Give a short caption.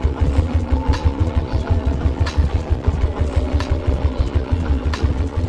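Motorcycle engine idling steadily with a quick, even firing pulse.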